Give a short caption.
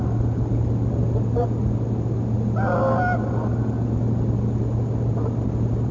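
Geese honking.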